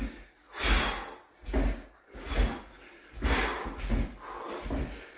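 Feet landing on a wood floor in a steady rhythm of skater jumps, side-to-side bounds with about one landing a second, along with hard breathing.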